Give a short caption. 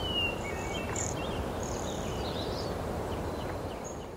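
Outdoor ambience.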